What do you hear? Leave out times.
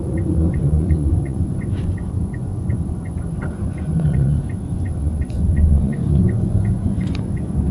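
Low, steady rumble of a car driving slowly along a city street, heard from inside the cabin.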